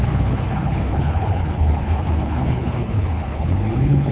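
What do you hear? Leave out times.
Street traffic: cars and SUVs passing on the road, with a steady rumble of tyres and engines.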